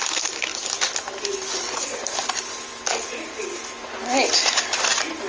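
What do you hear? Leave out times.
Thin plastic bag crinkling and rustling as a box is worked out of it by hand.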